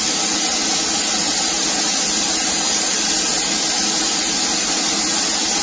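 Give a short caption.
Steady hiss of compressed air and paint mist from a gravity-feed spray gun laying on paint, unbroken throughout, with a faint steady hum underneath.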